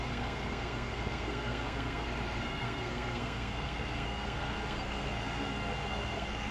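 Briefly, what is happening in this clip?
Truck-mounted knuckle-boom crane's engine and hydraulics running steadily with a constant hum while the boom is worked.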